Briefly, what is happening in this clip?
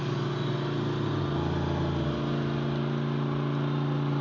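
ATV engine running steadily at close range.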